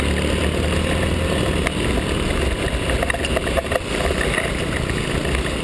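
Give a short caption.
Small motorcycle engine running as it is ridden.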